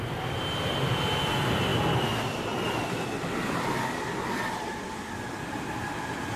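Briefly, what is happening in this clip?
A JR Shikoku 7200-series electric train passes close by at speed: wheels running on the rails, with a whine that falls in pitch as it goes past.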